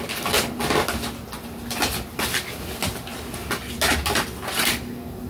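A deck of oracle cards being shuffled and handled by hand: a run of soft, irregular card riffles and taps that stops about four and a half seconds in.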